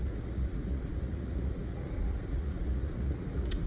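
Low steady background rumble, then near the end two sharp clicks in quick succession: snooker balls striking, cue on cue ball and cue ball on object ball.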